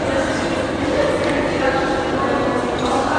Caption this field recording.
Ambiance of corridor in the library.